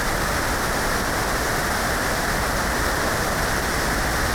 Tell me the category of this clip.
Soundscapes > Nature